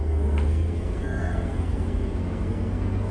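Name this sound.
motor grader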